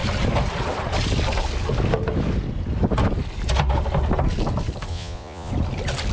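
Water from a garden hose splashing into a plastic tub, under heavy wind buffeting on the microphone.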